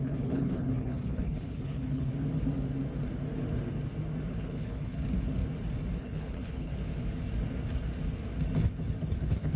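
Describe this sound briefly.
A car driving along a highway: steady, loud low rumble of road and engine noise.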